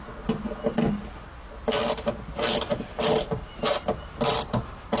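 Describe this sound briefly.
Socket ratchet turning in the T40 Torx bolts of a tailgate latch striker. A few scattered clicks come first.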